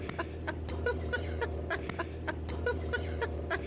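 A man and a woman laughing hard together in quick repeated bursts of 'ha', with a few sharp smacks in among the laughter.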